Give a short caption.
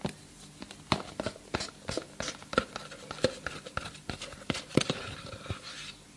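Thick, sticky slime mixture stirred in a plastic cup with a plastic spoon: quick wet clicks and squelches.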